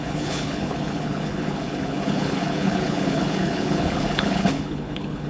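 Steady machine hum and hiss with a faint tick, dropping in level near the end.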